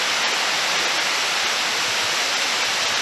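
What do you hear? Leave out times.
Waterfall water pouring down a cliff and crashing on rocks, a loud, steady rush.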